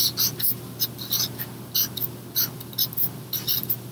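Felt-tip marker writing on paper, a faint run of short, irregular scratchy strokes as the letters are formed.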